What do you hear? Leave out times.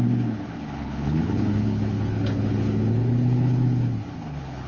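Engine of a tube-frame off-road trial 4x4 special revving hard under load as it climbs a steep muddy slope.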